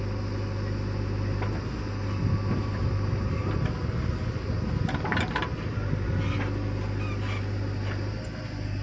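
JCB 3DX backhoe loader's diesel engine running steadily while the backhoe bucket digs into dry soil, with a few scrapes and knocks from the bucket and earth about halfway through.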